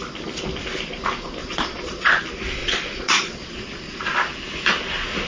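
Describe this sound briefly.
Pot of tomato sauce simmering and spitting.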